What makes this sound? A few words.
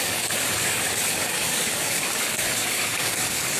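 pond water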